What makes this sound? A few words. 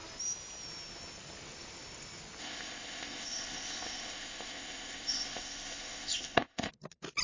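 belt sander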